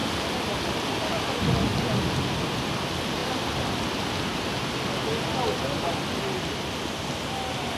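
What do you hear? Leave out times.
Torrential monsoon rain and fast-flowing floodwater rushing across a road: a steady, loud rush of water.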